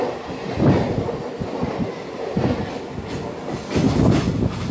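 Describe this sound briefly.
Train running on the track, heard from an open coach door: a steady rumble of wheels with many sharp clickety-clack knocks over rail joints and points, and a few brief high wheel squeals.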